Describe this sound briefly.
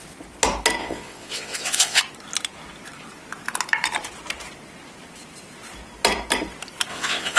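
Gritty rustling and crunching of butter being rubbed into dry cornmeal by hand in a wooden dough bowl, with scattered light clicks. In the later part, sharper taps and cracks come as eggs are broken into a stoneware bowl.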